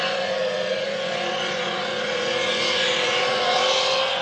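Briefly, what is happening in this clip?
Tank engine running hard as the tank drives across rough dirt, its tracks rolling and clattering, the engine note wavering up and down.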